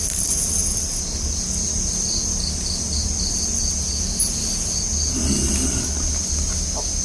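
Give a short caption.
Crickets chirping steadily and faintly in a continuous high trill.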